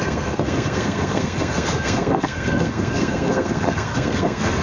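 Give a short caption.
Freight cars of a long manifest train rolling past at steady speed: a continuous rumble of steel wheels on rail, with irregular knocks and clicks, and a thin steady high tone underneath.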